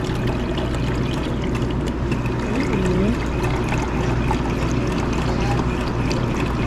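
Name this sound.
juice dispenser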